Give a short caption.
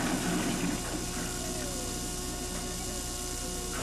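Train sounds: a locomotive and its carriages running.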